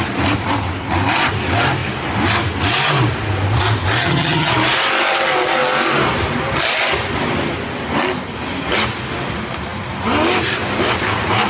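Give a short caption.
Monster truck's supercharged V8 engine revving hard over and over, its pitch rising and falling as the throttle is worked through a freestyle run.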